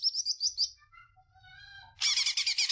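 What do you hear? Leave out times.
Songbird singing loud phrases of rapid chattering notes, many sweeping down in pitch, about ten phrases with short pauses between them.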